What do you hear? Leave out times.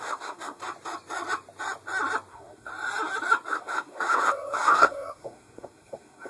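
Chicken hens clucking in short repeated calls.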